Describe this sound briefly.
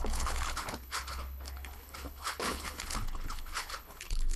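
Trading card pack wrappers being torn open and crinkled by hand: irregular tearing and crinkling rustles, with short louder bursts.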